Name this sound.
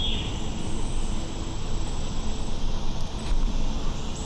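insects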